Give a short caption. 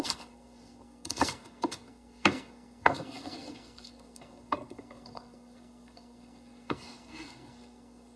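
Chef's knife chopping celery on a wooden cutting board.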